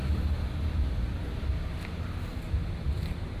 Gongyuan Rd., Hualien City - Community center
in the Community activity center for the elderlyAfternoon at the community center of the square, Sony PCM D50 + Soundman OKM II
5 November 2013, 14:36